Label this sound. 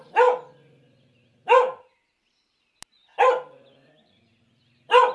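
dog, duck, lion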